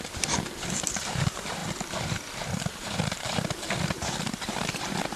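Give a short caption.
Paint horse's hooves crunching through snow as it moves under saddle, a run of irregular soft footfalls.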